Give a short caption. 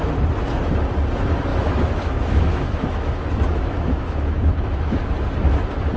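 Car driving in rain: a steady low rumble of engine and road under an even hiss of rain and wet tyres.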